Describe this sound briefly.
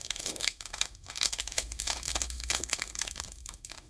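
Foil wrapper of a Score football trading-card pack crinkling and tearing as it is handled and pulled open by hand, a quick irregular run of crackles.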